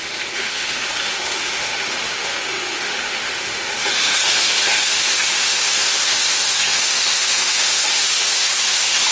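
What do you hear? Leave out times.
Pork chunks bubbling in their own juices in a frying pan.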